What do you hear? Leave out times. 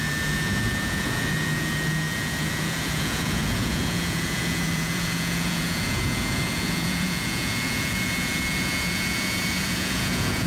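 Jet engine on a show truck running up, its whine climbing slowly and steadily in pitch.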